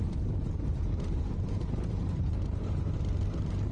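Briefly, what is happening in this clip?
Vehicle driving over a rough, broken gravel road: a steady low rumble of tyres and running gear, with scattered rattles and knocks from stones and potholes.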